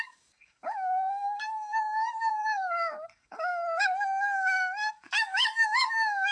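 Chihuahua howling: a short howl, then three long, slightly wavering howls of a couple of seconds each, with brief breaks between them.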